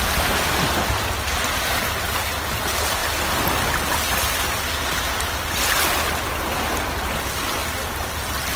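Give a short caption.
Calm sea water lapping and washing against a pebble shore and rocks, a steady wash of noise that swells a little now and then, over a low wind rumble on the microphone.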